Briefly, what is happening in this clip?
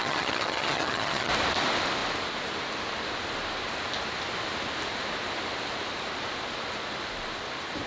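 Heavy rain falling steadily, a continuous hiss of rain on leaves and wet ground.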